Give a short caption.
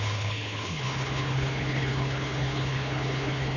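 Wood-Mizer portable bandsaw mill's engine running steadily.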